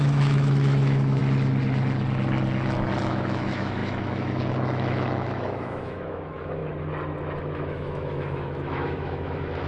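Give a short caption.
Rolls-Royce Merlin V12 engines of a Hawker Hurricane and a Supermarine Spitfire at full takeoff power, growing louder as the pair climbs past.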